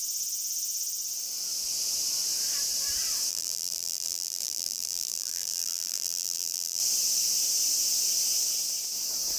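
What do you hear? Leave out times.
Cicadas in a dense summer chorus: a steady high drone.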